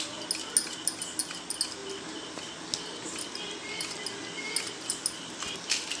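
Mustard seeds popping and crackling in hot oil in a kadai: an irregular run of sharp little pops over a faint sizzle. The popping shows the oil is hot and the tempering is ready for the next ingredients.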